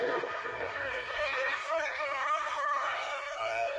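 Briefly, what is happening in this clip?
Federal Signal Thunderbolt 1000T outdoor warning siren sounding its monthly test.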